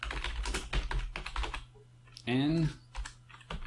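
Typing on a computer keyboard: a quick run of keystrokes, then a short voiced sound from the typist about halfway through, then a few more keystrokes.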